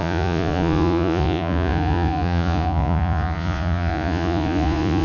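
Suzuki AX115 motorcycle engine at race throttle on a motocross track, revs rising and falling with a dip and climb about three and a half seconds in, over rushing wind and tyre noise.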